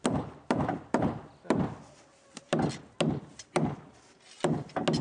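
Heavy hammer blows on the wooden planking of a boat hull, about two a second, with a short pause near the end, as a plank is knocked into place.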